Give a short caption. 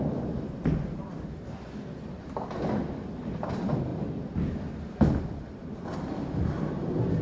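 Bowling alley: bowling balls rolling down the lanes and pins being knocked down, with several sharp knocks and crashes.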